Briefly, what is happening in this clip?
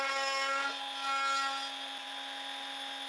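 Trim router mounted in a router table, running with a steady whine while a spline jig carries a box corner across the bit to cut a spline slot. The noise swells during each pass through the wood.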